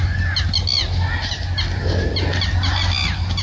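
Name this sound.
bird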